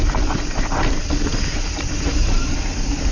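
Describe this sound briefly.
Nukeproof Scout 275 hardtail mountain bike descending a trail at speed: a steady rush of tyres on dirt and wind on the microphone, broken by scattered knocks and rattles from the bike over bumps.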